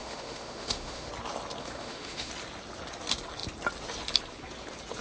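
Thickened cornflour gravy bubbling and sizzling steadily in a wok, with several light clicks and taps as deep-fried cauliflower florets are spooned into it with a metal spoon.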